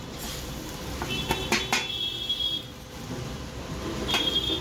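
Metal utensils clattering: a few sharp knocks, with a high ringing squeal that lasts over a second near the middle and returns briefly near the end.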